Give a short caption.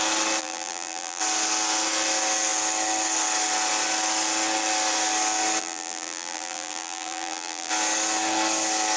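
Delta belt-and-disc bench sander running steadily, its motor hum under a constant high hiss as the narrow sanding belt takes foam off the edge of a foam sword blade.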